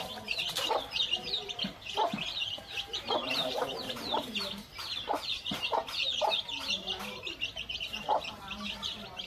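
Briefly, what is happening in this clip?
A flock of chicks peeping continuously, many quick, high, falling cheeps overlapping, with hens clucking lower underneath and occasional clicks.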